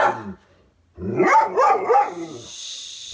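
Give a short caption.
A dog barking over and over, in quick runs of several barks, with longer, lower drawn-out sounds between some of the runs.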